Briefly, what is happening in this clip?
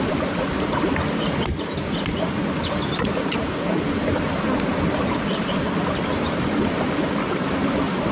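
Shallow rocky stream running steadily.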